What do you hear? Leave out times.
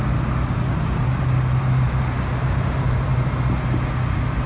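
Steady low drone of an engine running at idle, unchanging throughout.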